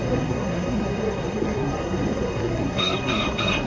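Electric range's control-panel keypad beeping as buttons are pressed to set the oven timer and temperature. There is one short beep at the start, then four quick beeps about three a second, starting about three seconds in.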